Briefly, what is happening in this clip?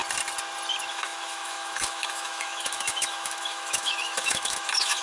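Metal spoons scraping and tapping as cookie dough is scooped and dropped in mounds onto a parchment-lined baking tray, a scattering of small clicks and scrapes.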